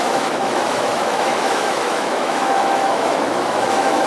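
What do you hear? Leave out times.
Steady running noise of a tour ship under way, with a faint high whine that comes and goes.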